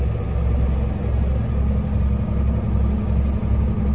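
Vertical mixer feed wagon and the tractor running it, working while the side discharge conveyor unloads ground hay feed into a feed bunk. It makes a loud, steady low drone that pulses slightly and unevenly.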